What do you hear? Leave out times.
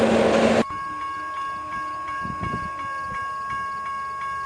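Loaded coal hopper cars rolling past close by, with the steady rumble and clatter of steel wheels on rail.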